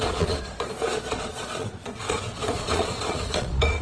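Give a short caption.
Wire whisk stirring dry flour and sugar in a glass bowl: faint, irregular scraping with light clinks of the wires against the glass.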